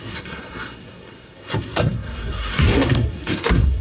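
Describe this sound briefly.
Irregular knocks, scuffs and clatter of fishing gear being handled on a boat.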